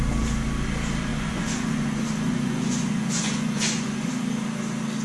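Steady low hum with a few faint footsteps and light clicks on a concrete garage floor as a person walks.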